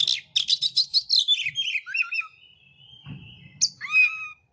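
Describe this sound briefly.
Oriental magpie-robin (kacer) singing.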